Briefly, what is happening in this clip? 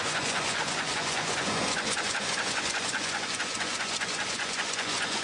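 Bottling-line machinery running.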